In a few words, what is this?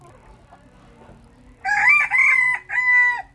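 rooster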